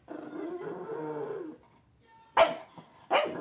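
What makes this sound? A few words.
dog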